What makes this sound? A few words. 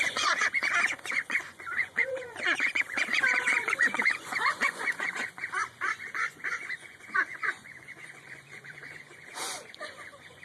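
duck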